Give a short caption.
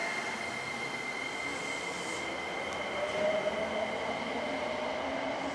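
Tokyo Metro 7000-series subway train pulling out of an underground station.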